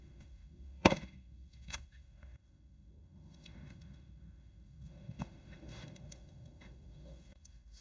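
Meat cleaver chopping raw chicken on a wooden board. There are two sharp chops about a second apart, the first much the loudest, then a lighter chop a few seconds later.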